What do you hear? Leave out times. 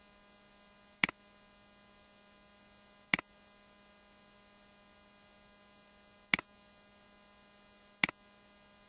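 Computer mouse clicking.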